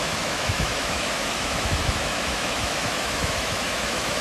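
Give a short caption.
Steady roar of rushing water from Ganryuji Falls, a tall four-tier waterfall, and its rocky stream.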